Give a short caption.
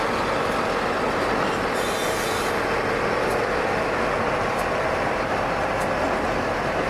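Water tank cars of NJ Transit's Aqua Track train rolling past.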